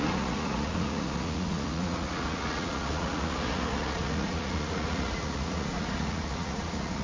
環南路二段1號, Pingzhen Dist., Taoyuan City - Next to the rails
Next to the rails, Cicada cry, Traffic sound, The train runs through
Zoom H2n MS+XY
Taoyuan City, Taiwan, 28 July, 08:34